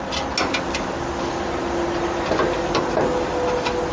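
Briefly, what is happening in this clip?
Irregular light clicks and taps from handling parts while test-fitting bolts through a tractor's radiator shroud, over a faint steady hum.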